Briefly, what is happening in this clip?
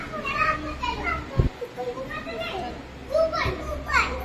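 Young children's voices chattering and calling out.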